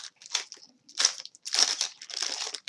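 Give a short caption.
Foil wrapper of a Topps baseball card pack crinkling as it is torn open and crumpled, and the cards are slid out, in a string of irregular rustles.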